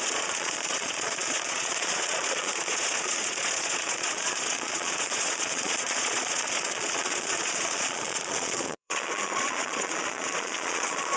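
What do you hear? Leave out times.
Heavy rain and hail hitting the car's roof and windshield, a loud, dense, steady hiss heard from inside the car.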